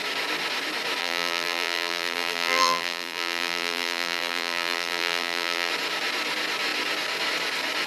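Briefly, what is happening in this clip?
Steady static hiss from a ghost-box device.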